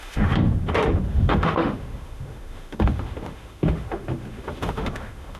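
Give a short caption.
Several dull thuds and knocks on the wooden boards of a chicken coop, with a low rumble in between.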